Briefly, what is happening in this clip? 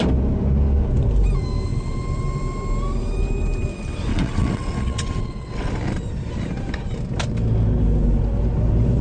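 Car engine and road noise heard from inside the cabin.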